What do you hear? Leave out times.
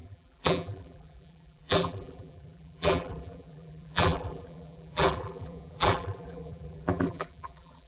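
Hammer striking a hammer-type crimping tool held in a bench vise, crimping a lug onto heavy-gauge battery cable. A light knock.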